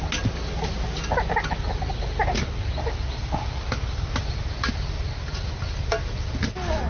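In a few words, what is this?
chicken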